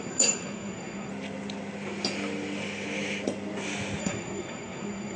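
Metal fork stirring pasta in a ceramic bowl: one sharp clink about half a second in, then a few fainter clinks and soft scraping. A steady low hum runs underneath.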